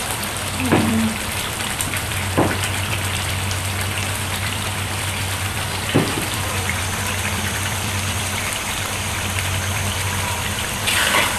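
Chili-sauce paste sizzling steadily in oil in a wok, with three sharp pops. It is being cooked until the oil separates and rises to the top (pecah minyak).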